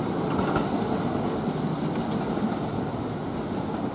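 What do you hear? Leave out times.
Kintetsu 12200 series electric limited express pulling away. A whine rises in pitch as the train gathers speed, and many sharp wheel clicks sound over rail joints and points as the cars pass close.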